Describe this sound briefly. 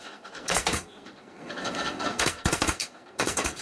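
Pneumatic upholstery staple gun firing into a wooden sofa frame, sharp clacks coming singly and in quick irregular clusters.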